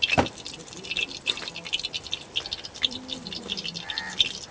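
Mustard oil heating in a metal kadhai over a wood fire: light, irregular sizzling and crackling, with one sharper knock about half a second in.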